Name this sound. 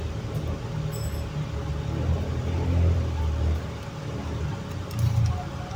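tweezers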